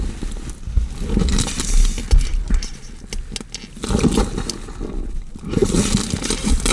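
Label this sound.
scraping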